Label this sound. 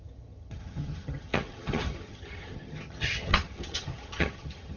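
handling noise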